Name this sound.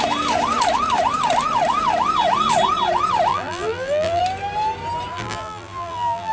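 siren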